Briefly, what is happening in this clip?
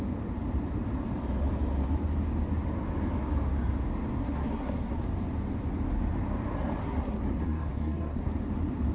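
Steady low rumble of a car's engine and road noise heard inside the cabin while it is driven.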